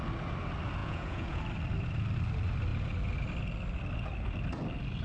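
Dump truck engines running steadily with a low rumble and a steady high whine while the hydraulic tipper beds lift to dump soil. A short click about four and a half seconds in.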